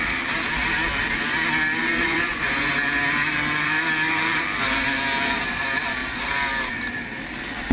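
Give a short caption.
1980 Honda CR125R's single-cylinder two-stroke engine revving hard under race load, its pitch rising and dropping as the rider works through the gears.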